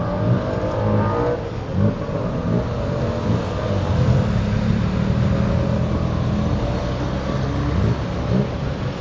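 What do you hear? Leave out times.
Tuk-tuk engine heard from on board, running continuously through traffic and revving up in pitch several times as it accelerates, with a noisy background of surrounding traffic.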